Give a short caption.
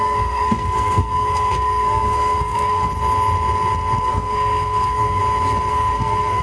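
Passenger train running steadily, heard from inside the coach: a constant low rumble from the wheels on the track, wind on the microphone, and a steady whine over it.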